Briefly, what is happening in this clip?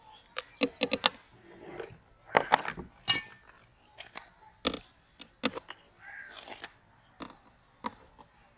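Spoon and steel bowls clinking and knocking as ingredients are scooped into a plastic blender jar.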